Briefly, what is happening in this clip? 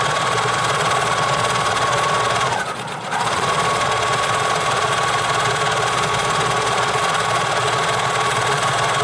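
Singer serger, threaded with one needle and three spools, running steadily as it overlocks a pant-leg seam and its knife trims off the excess fabric.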